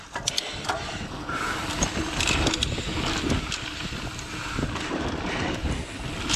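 Mountain bike rolling along a dirt singletrack: tyres rumbling over the dirt, and the bike clicking and rattling over bumps, with wind rushing over the microphone.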